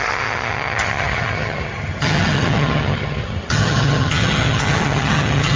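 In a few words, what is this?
basketball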